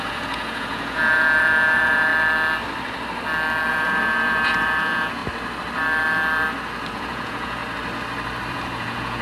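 Model diesel locomotive's sound-decoder horn sounding three blasts, two long and then one short, over a faint steady background noise.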